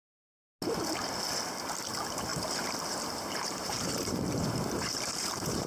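Sea kayak being paddled: paddle blades splashing and water washing along the hull, with wind buffeting the microphone. The sound starts abruptly about half a second in.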